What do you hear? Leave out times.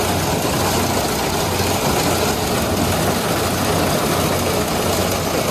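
Kubota DC-70 Plus combine harvester running steadily as its corn header gathers cornstalks: a constant diesel engine drone mixed with the rattle of the header machinery.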